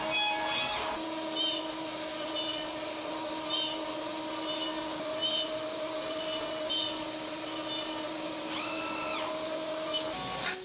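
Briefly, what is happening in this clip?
CNC milling machine's end mill cutting a metal workpiece: a steady whine of several held tones over a hiss.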